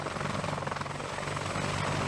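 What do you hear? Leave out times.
CH-53E Super Stallion heavy-lift helicopter flying in close and coming down to a low hover: the steady drone of its main rotor and three turboshaft engines.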